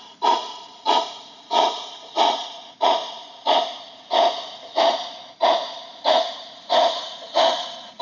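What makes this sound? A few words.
model locomotive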